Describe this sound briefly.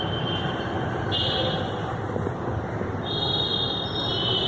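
Steady background rumble and hiss.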